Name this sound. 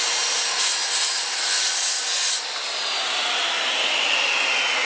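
circular saw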